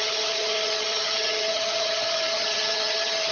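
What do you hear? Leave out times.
A DeWalt router on a CNC gantry runs steadily, milling across an MDF spoilerboard, with a vacuum drawing dust through the hose on the brush boot. It makes a constant rushing noise with a steady high whine under it.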